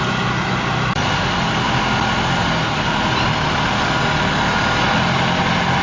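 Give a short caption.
Farm tractor engine running steadily under load as it pulls a multi-row field implement, getting louder as it comes closer.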